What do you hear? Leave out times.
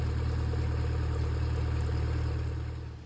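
Suzuki DF140 four-stroke outboard engine idling steadily while being flushed on a water supply.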